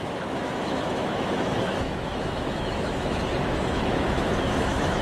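Alco M420 diesel locomotive approaching at low speed, its engine and running noise growing steadily louder as it nears, with the low rumble filling in about one and a half seconds in.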